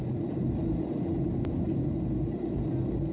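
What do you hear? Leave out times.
Steady cabin noise of an airliner in flight: the jet engines and the rushing air make an even low rumble, with faint steady high-pitched tones over it.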